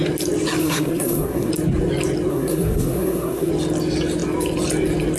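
Close-up eating sounds: scattered small clicks and wet mouth noises as food is picked from a plate with the fingers, bitten and chewed, with a dull thump about two seconds in, over a steady low hum.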